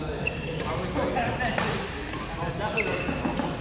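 Badminton rally: a few sharp racket-on-shuttlecock hits spaced about a second apart, with short squeaks of court shoes on the floor. Voices murmur underneath.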